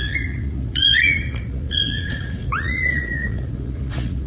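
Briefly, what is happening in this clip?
A young kitten meowing loudly and repeatedly.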